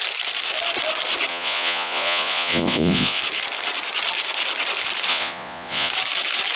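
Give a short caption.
Sandpaper scraping in quick, rapid strokes against the inside of a rusty metal carbon-brush holder sleeve from an electric lawn mower motor, mixed with plastic gloves crinkling. The sanding is cleaning off the rust and corrosion that makes the carbon brush stick in the sleeve.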